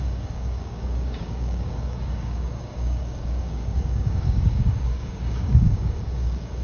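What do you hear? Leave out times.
Insects shrilling in a steady high-pitched chorus over a low outdoor rumble.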